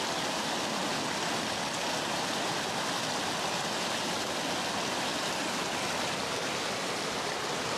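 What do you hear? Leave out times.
Fast-flowing river rapids rushing steadily over rocks.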